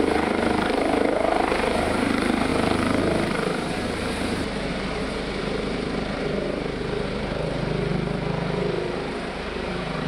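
Rescue helicopter in flight, a steady drone of rotor and turbine that fades a little as it flies away.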